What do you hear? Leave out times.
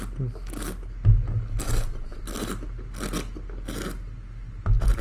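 A wine taster sipping red wine and drawing air through it in the mouth: a dozen or so short, irregularly spaced rasping slurps.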